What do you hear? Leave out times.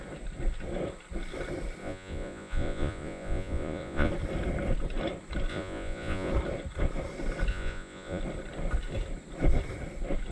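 Footsteps of a hiker walking along a trail, a run of uneven thuds, with wind and handling noise rumbling on the microphone.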